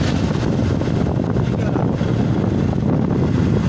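Wind buffeting the microphone over the steady low rumble of an open vehicle driving on a paved road.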